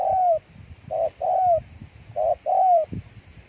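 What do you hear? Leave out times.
Spotted dove cooing.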